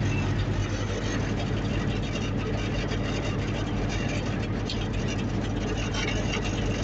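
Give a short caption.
Mertz 3250 floater's engine idling steadily, heard from inside the cab.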